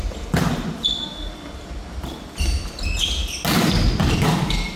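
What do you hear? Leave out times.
Indoor volleyball rally: the ball slapped and passed several times, each hit a sharp smack that echoes around the gymnasium.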